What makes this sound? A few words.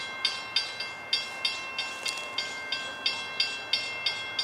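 crossing bell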